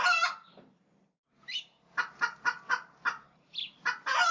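A chicken clucking in short, separate calls: a longer squawk at the start, a quick run of about five clucks in the middle, and another longer squawk near the end.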